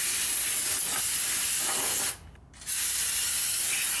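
Aerosol brake cleaner sprayed onto a new brake rotor: a long hiss, a brief break about two and a half seconds in, then another long hiss.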